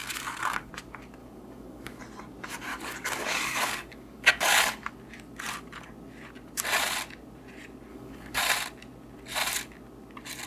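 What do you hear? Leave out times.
Thread pulled through the sewing holes of paper signatures while a book is sewn with a French link stitch, heard as a series of about ten short, scratchy pulls, with paper rustling as the folded sheets are handled.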